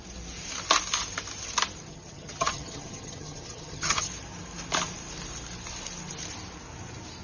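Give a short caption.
Gloved hands crumbling a dry, packed block of sandy soil, the grains and chunks falling into muddy water, with many irregular sharp crackles as it breaks apart.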